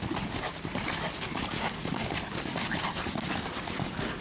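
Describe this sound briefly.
Grey horse cantering under a rider on an arena's sand footing.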